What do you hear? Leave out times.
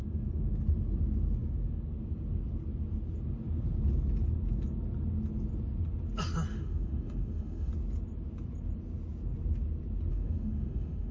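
Steady low rumble of a car's engine and tyres heard from inside the cabin while driving.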